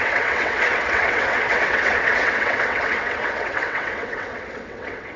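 Audience applauding, a steady patter of many hands clapping that dies away over the last two seconds.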